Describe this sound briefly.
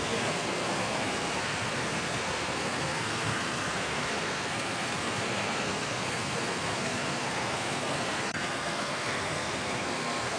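Heavy rain falling onto a flooded, water-covered road surface: a steady, dense patter of drops striking standing water.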